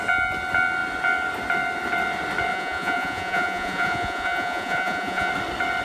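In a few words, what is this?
level crossing bell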